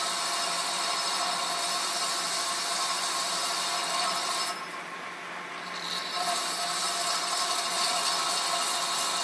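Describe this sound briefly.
Large engine lathe facing a wide metal disc: the tool cutting steadily with a ringing whine over the machine's hum.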